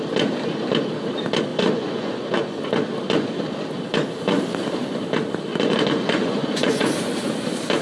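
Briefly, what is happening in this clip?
Aerial fireworks going off.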